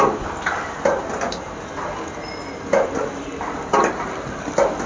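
Beaten egg poured from a clay bowl over sliced okra in a clay pot, with about seven short, sharp knocks and clatters of earthenware cookware spread irregularly through.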